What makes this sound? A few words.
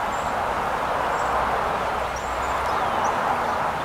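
songbird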